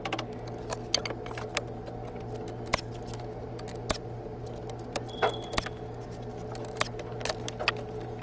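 Cordless nail gun fastening lumber to a basement window frame: sharp, irregularly spaced shots and knocks, with a quick rattle near the start, over a steady hum.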